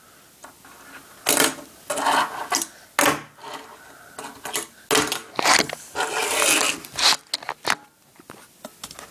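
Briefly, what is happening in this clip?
Tech Deck fingerboard being popped, flipped and landed on a wooden surface: irregular sharp clacks of the plastic deck and trucks striking the wood.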